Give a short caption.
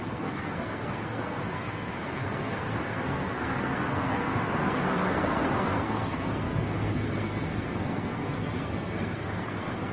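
Road traffic on a city street: vehicles passing by, each rising and falling in tyre and engine noise. There are three pass-bys.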